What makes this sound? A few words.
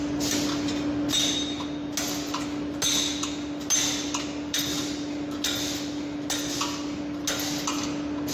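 metal clanking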